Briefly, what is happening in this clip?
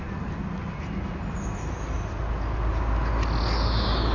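A bird calling in the background.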